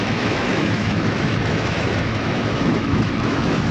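Steady wind rush and motorcycle engine noise of a ride on the road, picked up by an action camera inside its waterproof case.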